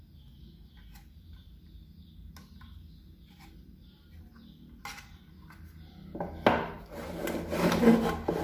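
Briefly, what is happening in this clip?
Control knobs being pressed onto an amplifier box's potentiometer shafts, giving faint scattered clicks.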